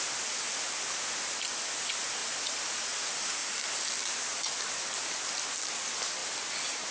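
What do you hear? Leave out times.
Small, irregular crisp snaps and crackles as crispy deep-fried water snake is broken and picked apart by hand, over a steady high hiss.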